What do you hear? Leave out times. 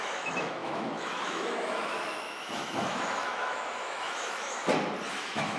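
Radio-controlled 2WD buggies racing on an indoor track: high motor whines rise and fall as they speed up and slow down, over a steady rush of tyres. Several sharp knocks come from cars landing jumps or striking the track boards.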